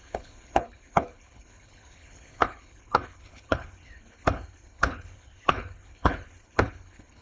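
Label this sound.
chopping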